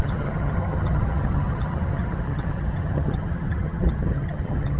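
Steady road and engine rumble heard inside a moving car, with a light regular ticking about twice a second.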